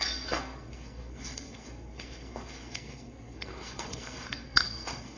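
A few light metallic clinks with a brief ring, from hand tools or metal parts being handled, one soon after the start and another about four and a half seconds in, over a faint steady low hum.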